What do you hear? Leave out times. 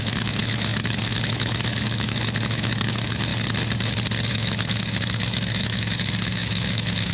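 Top Fuel dragster's supercharged nitromethane V8 idling on the starting line, a loud, steady, even note that holds without revving.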